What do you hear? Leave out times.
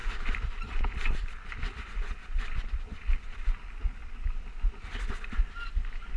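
Trek Rumblefish Pro mountain bike riding fast over a dirt trail, heard from a chest-mounted action camera: heavy wind buffeting on the microphone, steady tyre noise on the dirt, and frequent short rattles and knocks from the bike over bumps.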